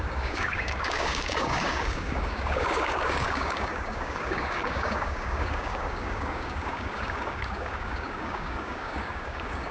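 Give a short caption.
River current flowing over a shallow bed, a steady rush of water with a low wind rumble on the microphone.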